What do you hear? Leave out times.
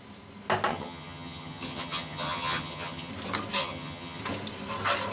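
A wooden spatula scraping around a white nonstick wok as a thick onion sauce is stirred. There are a few sharp knocks of the spatula against the pan.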